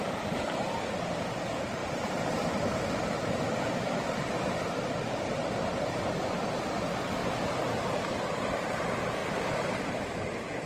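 Sea waves breaking and washing up a sandy beach: a steady, even rushing that rises a little near the middle and eases slightly toward the end.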